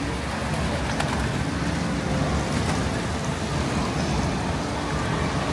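Steady city street noise in the rain: road traffic and falling rain mixed into one even din, strongest in the low range.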